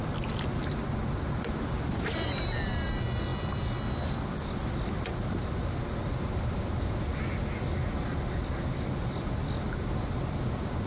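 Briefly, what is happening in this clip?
A steady, high-pitched insect drone that holds one unbroken tone, with a few sharp clicks standing out.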